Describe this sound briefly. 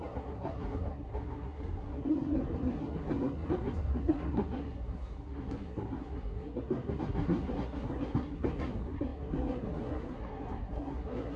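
Running noise heard inside a JR East E231-500 series motor car with a Mitsubishi IGBT VVVF drive, under way: a steady rumble of wheels on rail with a hum from the traction motors. Clicks from wheels crossing rail joints come through, and the noise grows louder in stretches.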